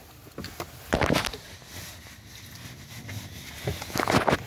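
A few short knocks and clunks in two clusters, about a second in and again near the end, against a quiet background.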